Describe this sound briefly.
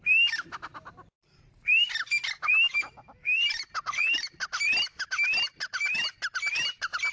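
Grey francolin (teetar) calling.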